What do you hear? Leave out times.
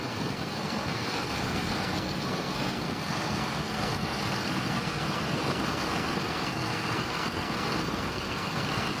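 JCB TM310 telescopic wheel loader's diesel engine working steadily as it loads muck.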